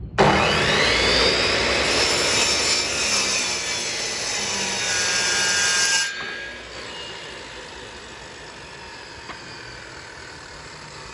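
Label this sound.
miter saw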